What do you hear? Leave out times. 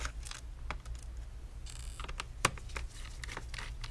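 Phillips screwdriver backing out the screws of an Acer Aspire V3-575 laptop's plastic bottom cover: irregular small clicks and ticks of the bit in the screw heads and of screws and hands on the case, over a steady low hum.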